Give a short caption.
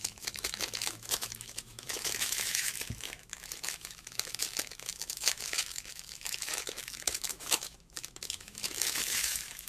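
Trading-card pack wrappers crinkling and tearing open, mixed with the light clicking of a stack of cards being handled and flipped through.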